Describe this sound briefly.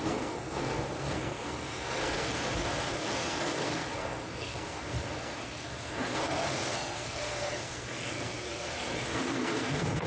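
Garden hose spray nozzle spraying water onto a car in a steady hiss, rinsing it down with water.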